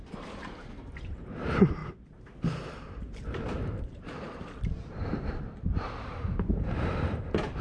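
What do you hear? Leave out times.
Footsteps on a wet concrete floor and slatted metal steps, in a quick, even rhythm, with breathing close to the microphone.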